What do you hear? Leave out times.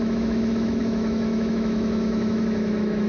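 Five-inch FPV quadcopter (Diatone Roma F5 with Mamba Toka 2207.5 1700KV motors on a 6S battery) in flight, its motors running at a steady whine.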